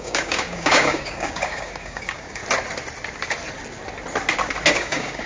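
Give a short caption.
Skateboards clacking and rolling on concrete: a string of sharp board pops and landings.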